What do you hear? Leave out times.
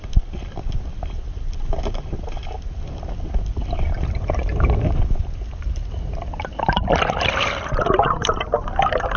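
Underwater camera sound.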